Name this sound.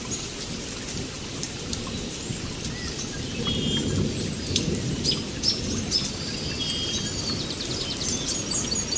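rain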